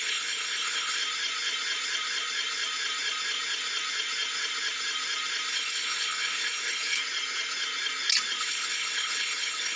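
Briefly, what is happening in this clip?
UV flatbed inkjet printer printing, its print-head carriage shuttling back and forth.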